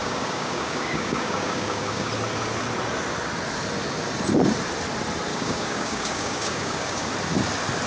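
Road traffic on a wide city street: a steady hiss of passing cars, with a short dull thump about halfway through and a fainter one near the end.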